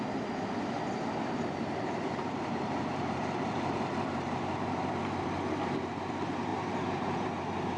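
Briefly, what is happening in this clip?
Diesel train engine running steadily, with its level engine note holding.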